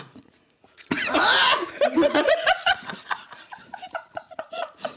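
A man and two women laughing hard together, starting about a second in with a loud high peal, then going on in short repeated gasps of laughter.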